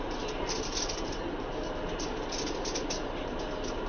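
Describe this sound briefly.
Steady rumble of a train carriage heard from inside, with frequent short sharp clicks and rattles over it.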